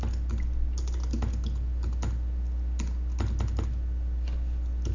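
Typing on a computer keyboard: light, irregular key clicks, over a steady low hum.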